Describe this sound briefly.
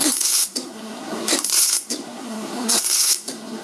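MIG welder laying a row of short spot welds along a butt joint in thin auto body sheet metal.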